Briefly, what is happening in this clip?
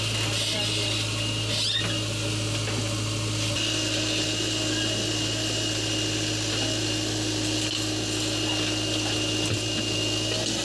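JCB 3DX backhoe loader's diesel engine running steadily as the backhoe digs and swings soil.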